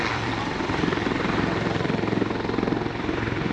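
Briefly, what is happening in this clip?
Royal Navy Lynx helicopters flying past in a low display, a steady drone of turbine engines and rotors with a constant low hum.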